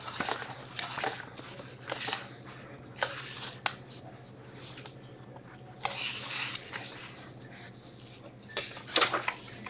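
Irregular rustling and crinkling handling noise in short bursts, the loudest just before the end, over a faint steady low hum.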